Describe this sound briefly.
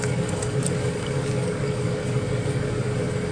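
Kitchen range hood fan running with a steady hum, under the soft squelch of curry roux being stirred into a saucepan of simmering potato water with chopsticks. Now and then the chopsticks click lightly against the pan.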